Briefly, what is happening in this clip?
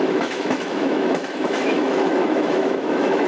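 Passenger train coach rolling along the track: a steady rumble of wheels on rails, with a few sharp clicks from the rail joints.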